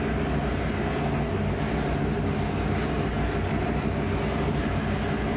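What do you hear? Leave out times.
Roots-supercharged 572 cubic inch big-block Chevrolet V8 running at a steady speed: a loud, even drone that holds one pitch with no rise or fall.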